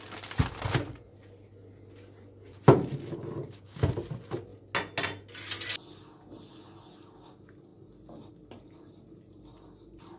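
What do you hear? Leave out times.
Kitchen work sounds: dishes and utensils clattering and knocking.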